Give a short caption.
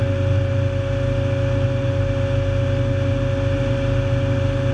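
Heavy diesel engine of a 400-plus-horsepower tracked stump destroyer running steadily under load, while its rotary cutting head grinds through a stump with dense clattering and cracking of wood.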